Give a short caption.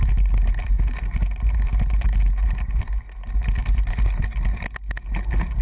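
Heavy wind buffeting and rumble on the microphone of a camera moving quickly along a dirt track.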